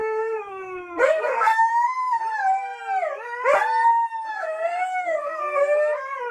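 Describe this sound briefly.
Two Siberian huskies howling together: long, unbroken howls that waver up and down in pitch, at times overlapping.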